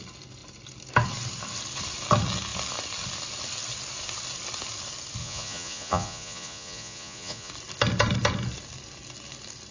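Ground ginger sizzling in hot oil in an aluminium pot while a wooden spoon stirs it, knocking against the pot a few times. The sizzle starts suddenly about a second in and eases off toward the end.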